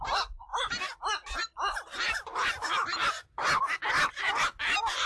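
Black-crowned night herons calling: a dense run of short, harsh croaks and squawks, several a second and often overlapping, with hardly a pause.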